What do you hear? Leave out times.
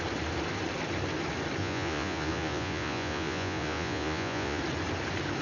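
Water gushing steadily from an inlet into a fish pond: a constant rushing noise with a low rumble, unchanging throughout.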